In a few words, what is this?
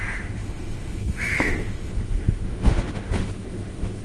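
bird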